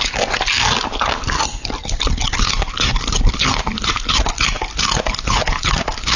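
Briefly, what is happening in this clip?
Border collie eating wet curried food from a plate.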